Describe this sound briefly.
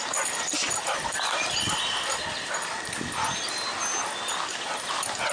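Dogs making short scattered vocal sounds.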